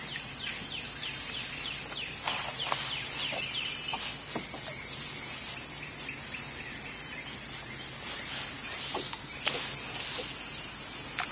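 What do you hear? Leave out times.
Cicadas singing in a steady, high-pitched chorus.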